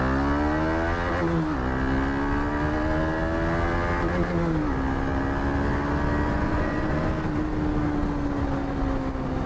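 KTM Duke 250's single-cylinder engine pulling away under acceleration. The revs climb, drop with an upshift about one and a half seconds in, climb again and drop with another upshift about four and a half seconds in, then hold steady at cruising speed with the pitch easing slightly.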